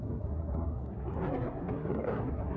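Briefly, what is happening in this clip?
Storm noise.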